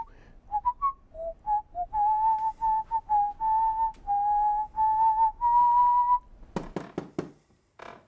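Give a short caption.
A person whistling a slow, wandering tune, one clear note at a time with some notes held longer.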